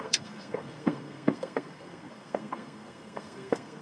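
Distant fireworks going off: a scattered, irregular series of sharp pops and dull thuds, one sharper crack less than half a second in.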